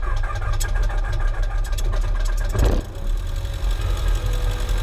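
Cessna 150's Continental O-200 four-cylinder air-cooled engine running just after starting, with a brief rise about three seconds in before it settles to a steady idle.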